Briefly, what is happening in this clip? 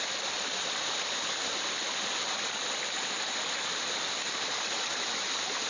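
Shallow mountain stream running and splashing over rocks in a steady, even rush of water.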